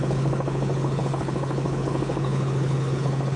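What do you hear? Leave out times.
Light helicopter in steady cruising flight, heard from inside the cabin: a constant engine and rotor drone with a strong low hum.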